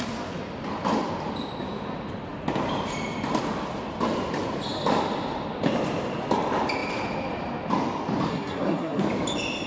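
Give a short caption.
Tennis balls being struck by rackets and bouncing on an indoor hard court.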